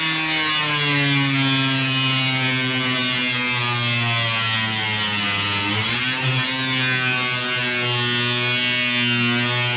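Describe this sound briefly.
Handheld power tool cutting through a school bus's sheet-metal side wall.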